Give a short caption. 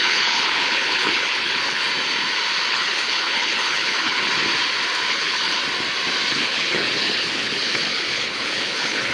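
Four CFM56-type (F108) turbofans of a Boeing RC-135-family jet running at low taxi power, a steady even jet hiss and whine. Gusty wind buffets the microphone throughout.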